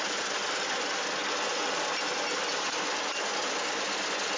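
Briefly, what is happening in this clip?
A 1K62 screw-cutting lathe running steadily at high spindle speed, a continuous mechanical hum and rattle of the headstock drive, while a nut in the chuck is threaded with a tap pressed in by the tailstock centre.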